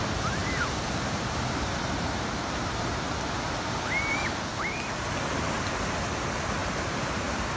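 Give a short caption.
Ocean surf washing and breaking against the shore, a steady rushing noise.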